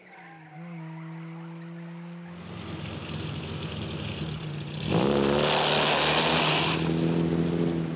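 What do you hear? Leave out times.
A car engine running under load.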